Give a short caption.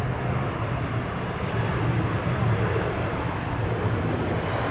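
Airbus A350-900 jet engines, Rolls-Royce Trent XWB turbofans, running loud as the airliner passes.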